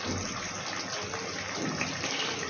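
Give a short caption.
Chicken curry gravy simmering in a kadhai: a faint, steady bubbling hiss with a few soft pops.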